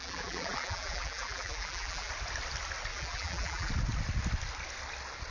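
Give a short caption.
Shallow river water rushing steadily over and around stepping stones and rocks.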